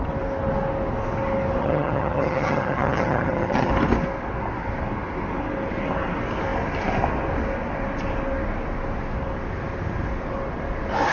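City street ambience: steady road traffic noise with a thin steady tone through most of it. Two brief louder noises stand out, one about four seconds in and one near the end.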